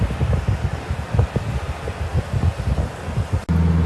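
Wind buffeting the microphone over the road noise of a moving car. Near the end the sound breaks off suddenly and gives way to the steady low engine hum inside a moving bus.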